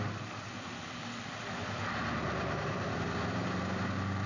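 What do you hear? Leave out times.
Scania 164L 480 truck's V8 diesel engine pulling away and accelerating through the gears, its pitch rising in each gear and dropping at each shift.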